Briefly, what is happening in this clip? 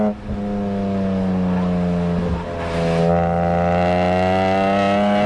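BMW E46 M3's S54 straight-six, heard from inside the cabin, running hard at high revs on track.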